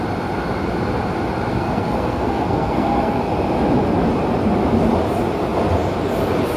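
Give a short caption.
MTR Tung Chung line A-train, an electric multiple unit, running steadily, heard from inside the carriage as a continuous rumble and rolling noise.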